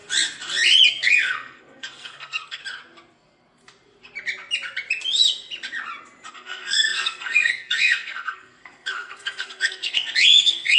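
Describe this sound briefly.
Cockatiel singing.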